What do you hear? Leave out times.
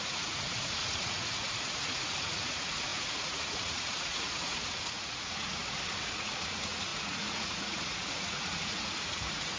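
Steady rushing of water from a small waterfall falling over rocks into a pool: an even hiss with no breaks.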